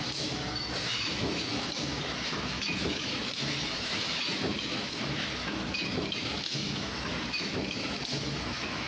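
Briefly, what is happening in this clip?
Automatic hot-forging nut press line running: a continuous, dense clatter of many small metal impacts over a steady machine hum.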